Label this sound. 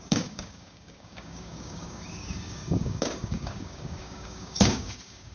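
fireworks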